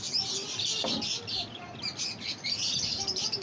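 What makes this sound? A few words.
hammer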